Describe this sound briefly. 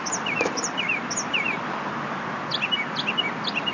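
Northern mockingbird singing, running through a string of varied phrases, each a quick series of repeated notes: a buzzy phrase, a fast trill, and runs of sharp downslurred chirps.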